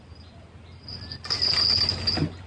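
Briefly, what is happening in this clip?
Outdoor ambience of birds giving short chirping calls over a steady, high, pulsing insect chirr.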